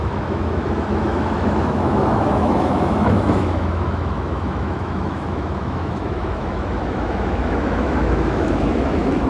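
Steady city street noise from a passing heavy vehicle, with a low drone underneath and one sharp click about three seconds in.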